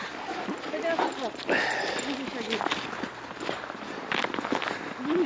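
Footsteps of people and Great Danes walking on snow, irregular and fairly quiet, with faint voices in the background. A single sharp click stands out about four seconds in.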